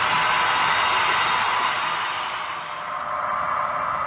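A steady hiss that sinks lower about three seconds in, with a faint thin high tone in the last second.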